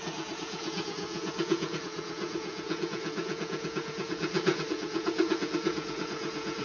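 Hand-held power drill driving a 7/8-inch line boring bar through a steel bore. The motor runs steadily under a fast, uneven rattle as the tool bit bounces and chatters in the cut, a sign that a hand drill gives no control over the cutter.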